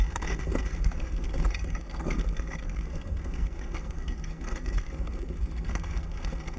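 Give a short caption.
Dryland mushing rig rolling fast over a dirt forest trail behind a running dog, with wind buffeting the microphone: a steady heavy rumble scattered with small rattles and knocks from the bumpy ground.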